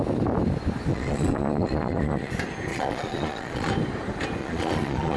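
Hankai Tramway Mo 701-type tram running past close by on street track: a steady rumble of steel wheels on rails, with sharp clacks about once a second over rail joints in the second half.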